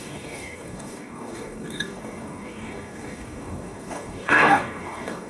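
Two sharp clinks of glass kitchen dishes knocking, about a second apart, near the end; before them only faint handling.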